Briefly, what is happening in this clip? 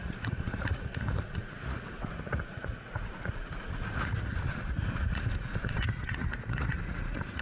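Wind buffeting the microphone and water lapping and slapping around a small boat, with frequent short clicks and knocks scattered throughout.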